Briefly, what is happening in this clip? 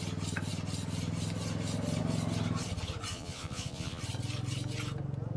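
Steel machete blade rubbed back and forth on a flat whetstone in quick, repeated sharpening strokes.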